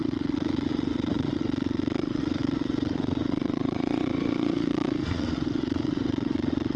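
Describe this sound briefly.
A faint high steady insect tone with a few light ticks.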